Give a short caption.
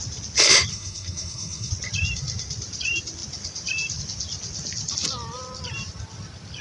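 Rural field sounds.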